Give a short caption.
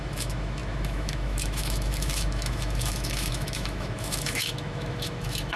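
Plastic and card retail packaging of a Zippo fuel canister crinkling and tearing as it is pulled open by hand, in irregular bursts of crackle and rustle with quieter pauses between.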